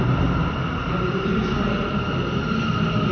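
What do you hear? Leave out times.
New York City Subway R179 train approaching along the express track.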